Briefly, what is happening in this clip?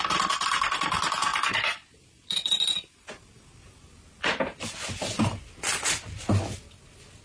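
Tableware at a meal.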